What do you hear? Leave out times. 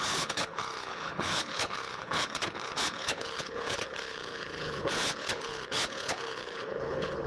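Ford Mustang 5.0 V8 with a Borla exhaust idling.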